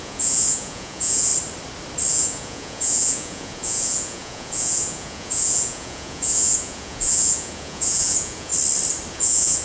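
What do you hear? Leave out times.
Juvenile common cuckoo begging for food.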